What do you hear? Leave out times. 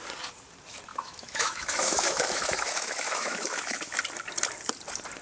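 Rinse water pouring out of the mouth of an upended plastic deionizer tank into a cardboard box, flushing out leftover resin.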